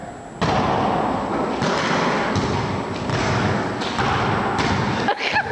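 Basketball bouncing on an indoor court floor, a thud roughly every second or so.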